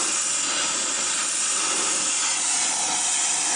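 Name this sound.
gas torch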